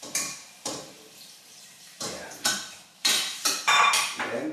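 Metal utensil clinking and scraping against a stainless steel cooking pot: a few separate clinks, then a quick run of louder clinks about three seconds in, some ringing briefly.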